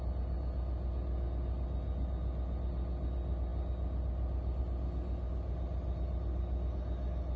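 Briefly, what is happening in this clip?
The tail of a passing commuter train fades out.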